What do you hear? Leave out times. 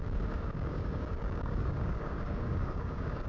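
Honda motorcycle cruising at a steady highway speed of about 75 km/h: a constant engine drone under heavy wind rush on the microphone, with no changes in speed or revs.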